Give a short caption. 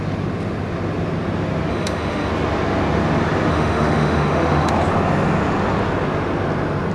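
Steady ambient rumble and hiss with a low hum underneath.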